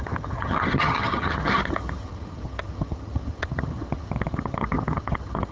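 Footsteps in snow, an irregular string of short steps and clicks that thins out about two seconds in and picks up again in a cluster near the end.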